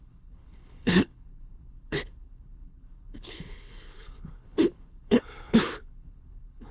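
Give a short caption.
A man coughing, five sharp coughs in two clusters, with gasping breaths between them as he comes round from unconsciousness.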